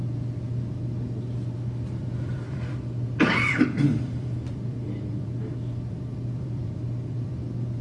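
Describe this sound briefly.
Steady low hum of a quiet meeting room's background noise, held through a silent pause.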